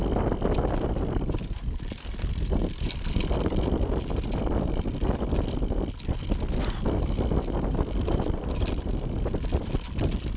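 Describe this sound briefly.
Mountain bike descending a rocky trail: tyres rumbling and clattering over stones, with frequent sharp knocks and rattles from the bike as it hits rocks, over a heavy wind rumble on the microphone.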